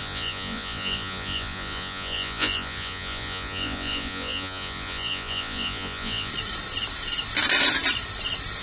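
A steady, high-pitched insect trill. A metal slotted spoon clinks once against the steel frying pan about two and a half seconds in and clatters briefly near the end.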